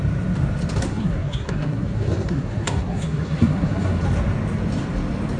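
A New York City subway train's steady low running rumble, heard from inside the cars, with a few sharp clicks and knocks.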